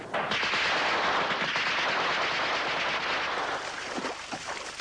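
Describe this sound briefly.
Heavy gunfire.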